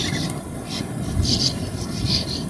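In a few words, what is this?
sand martin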